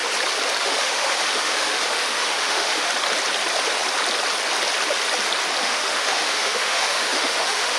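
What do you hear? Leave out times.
Shallow stream running over rocks, a steady, unbroken sound of flowing water.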